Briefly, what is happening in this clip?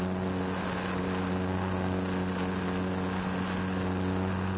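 An RC model airplane's motor and propeller running steadily, heard from a camera aboard the plane.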